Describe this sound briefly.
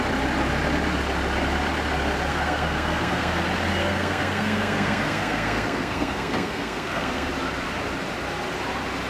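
Trackless tourist train's engine running with a steady low hum as the train pulls away and drives off.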